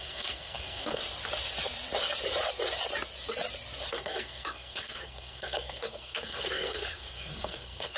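Food sizzling in hot oil in a pan while it is stirred, with irregular scrapes and knocks of the utensil against the pan.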